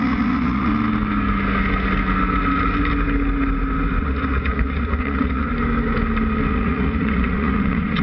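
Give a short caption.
Ski-Doo 850 E-TEC two-stroke twin snowmobile engine running under way on the trail.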